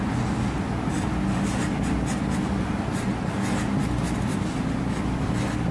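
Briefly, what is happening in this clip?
Marker pen drawing and hatching small circles on paper: faint, quick scratching strokes, over a low steady hum of room tone.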